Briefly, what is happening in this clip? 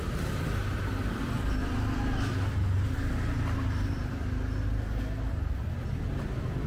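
Street traffic rumbling steadily, with motorbikes and cars passing.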